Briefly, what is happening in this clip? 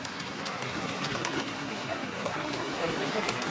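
Model train running on layout track: a steady rolling noise with many rapid small ticks from the wheels and track.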